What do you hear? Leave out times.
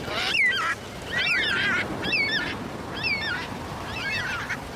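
Parrots calling.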